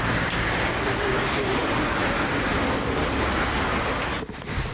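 Steady roadside traffic noise: a low engine rumble under a broad roar, dipping briefly near the end.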